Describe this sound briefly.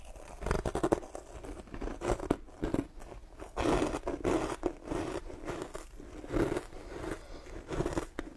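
Close-miked crunching and biting of a frozen treat coated in green powder, with dense, irregular crunches and crackles as the treat is pressed into the powder and bitten and chewed.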